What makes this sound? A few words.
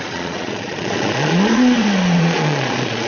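motorcycle engine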